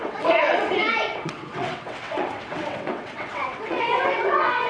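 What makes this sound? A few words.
children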